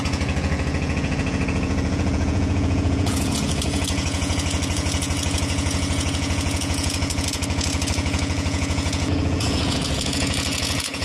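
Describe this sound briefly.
An engine running steadily.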